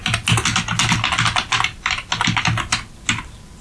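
Computer keyboard being typed on: two quick runs of keystrokes, the second shorter, then a last stray key about three seconds in.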